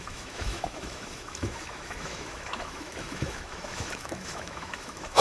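Wind noise on the microphone and water moving around a bass boat, with faint scattered knocks from the boat. A sudden loud rush of noise near the end.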